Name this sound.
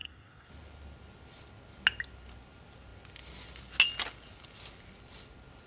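glass jug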